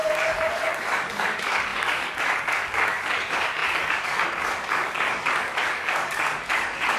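Audience applauding steadily: many hands clapping in a dense, even stream.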